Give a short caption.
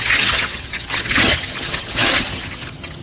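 Plastic packaging crinkling and rustling in irregular bursts as hands tear open a polythene courier mailer and handle a handbag's clear plastic wrap.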